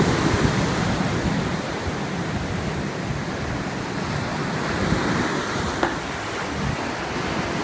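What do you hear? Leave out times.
Pacific Ocean surf breaking and washing up onto a sandy beach: a continuous rush of water that slowly swells and eases as successive waves come in.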